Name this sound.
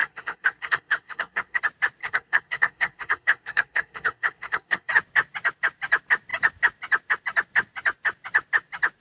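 chukar partridge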